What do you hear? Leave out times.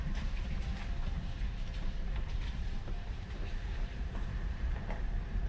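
Pickup truck driving along a rough mountain road: a steady low rumble of engine and tyres, with scattered light knocks and rattles from the bumps.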